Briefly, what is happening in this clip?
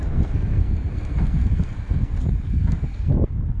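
Wind buffeting a helmet-mounted camera's microphone as a mountain bike rolls down a rough dirt trail, with tyres running over dirt, rocks and roots and the bike rattling and knocking over the bumps.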